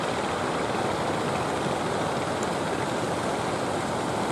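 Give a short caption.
Steady rush of sea surf, waves breaking on the shore.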